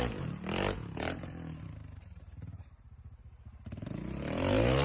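Trials motorcycle engine blipping the throttle in short bursts, the revs rising and falling sharply. It drops to a lower, quieter running note for a second or two, then revs up in a longer, louder burst near the end.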